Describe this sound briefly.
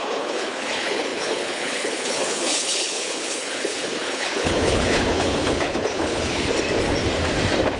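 Double-stack intermodal freight train rolling past, with the steady rumble of steel wheels on rail and irregular clacks as the well cars' wheels cross rail joints.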